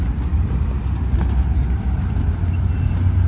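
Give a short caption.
Sports shoes landing in repeated two-footed hops on hard-packed dirt, faint scattered thuds over a steady low rumble.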